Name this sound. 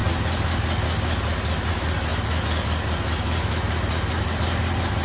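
tractor engine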